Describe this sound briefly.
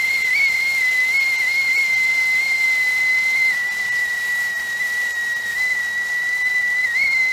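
Whistling teapot on the boil: one steady high whistle over a hiss of steam, its pitch wavering slightly and stepping a little up or down now and then.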